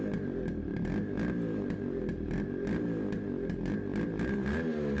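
Yamaha RX 135's two-stroke single-cylinder engine running near idle at the exhaust, its note wavering, with frequent irregular ticks. Near the end the revs rise and fall a couple of times.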